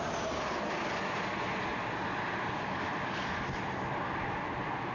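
Steady, continuous roar of passing vehicle traffic.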